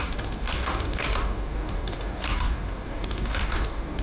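Typing on a computer keyboard: irregular runs of keystrokes with short pauses as a line of code is entered.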